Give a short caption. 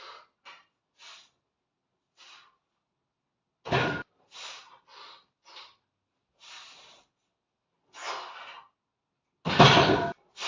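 A man's short, sharp breaths, in and out, while he bench presses a 130 kg barbell.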